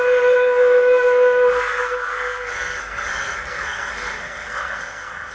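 Background soundtrack: one held note with its overtones over a rushing hiss, fading out to silence at the end.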